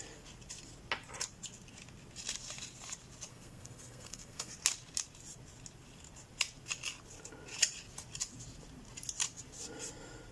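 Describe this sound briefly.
Thin kami origami paper faintly crinkling and rustling as it is folded, creased and tucked by hand, with scattered soft clicks.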